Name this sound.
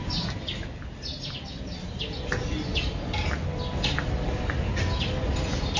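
bird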